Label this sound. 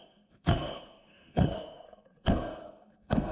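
mallet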